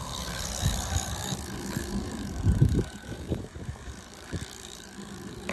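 Trek Speed Concept time-trial bike with a disc rear wheel rolling past on asphalt: tyre noise on the road, with gusts of wind buffeting the microphone. A single sharp click near the end.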